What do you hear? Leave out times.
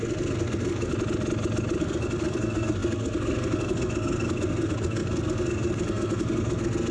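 Dirt bike engine running, heard from the rider's own seat, with the throttle opening and closing.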